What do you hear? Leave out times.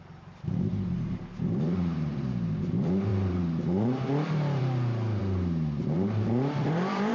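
Daihatsu Sirion (Duet) 1.3 L K3-VE2 DOHC 16-valve four-cylinder heard at the tailpipe through a BRAVE aftermarket muffler, free-revved while stationary. It idles.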